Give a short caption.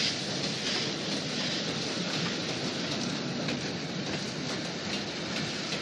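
Steam train running along the tracks: a steady rolling noise with light clicks of the wheels over the rails.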